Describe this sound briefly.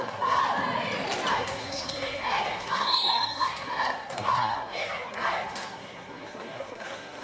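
A basketball game in a large gym: the ball bouncing on the hardwood court.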